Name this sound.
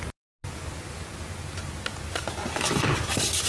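snap fastener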